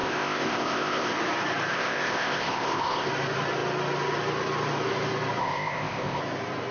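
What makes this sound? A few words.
mechanical noise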